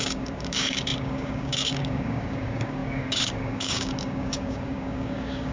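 Small RC servo whirring in about six short bursts as its third-position endpoint is adjusted, each move lasting about a quarter second, over a faint steady hum.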